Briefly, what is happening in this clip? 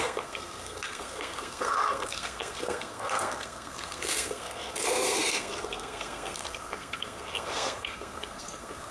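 Instant ramen noodles being slurped, about seven loud sucking slurps.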